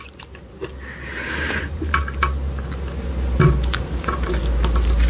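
Small plastic clicks and light handling of LEGO minifigure pieces being fitted together, with one sharper click nearly three and a half seconds in, over a low background hum.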